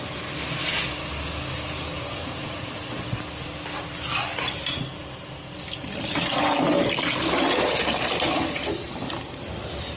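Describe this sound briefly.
Hot liquid being poured from one pan into another: melted malai (milk cream) and boiling sugar syrup being combined, with a steady pouring and bubbling sound.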